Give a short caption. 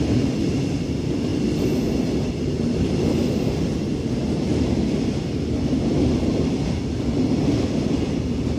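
ED76 electric locomotive hauling a freight train through without stopping.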